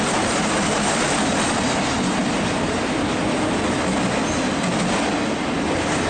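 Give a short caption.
Freight train of empty autorack cars passing: a steady, loud rumble and rattle of steel wheels on the rails.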